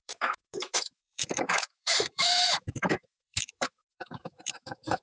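Irregular clicks, rattles and scrapes of electrical wires and a wall receptacle being handled as the wires are disconnected and pulled free of it, with one longer scrape about two and a half seconds in.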